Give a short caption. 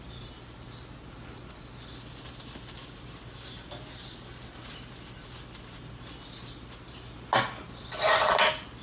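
Sharp metallic clicks and clinks of a circular sock machine's steel needles and cylinder being handled.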